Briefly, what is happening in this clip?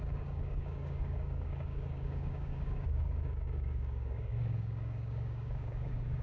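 Honda Transalp 750's parallel-twin engine running steadily while being ridden, its note stepping up and down a few times as the throttle changes.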